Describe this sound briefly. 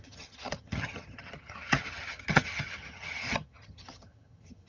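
Paper rustling and sliding as a pink paper envelope's flap is opened and a stack of photo prints is drawn out, with a few sharp crinkles.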